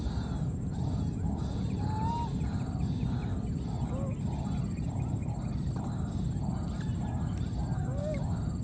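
Outdoor background noise with a repeating chatter of animal calls, about twice a second, and three short squeaky calls that rise and fall.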